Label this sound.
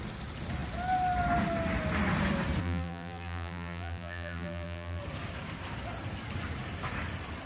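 roller coaster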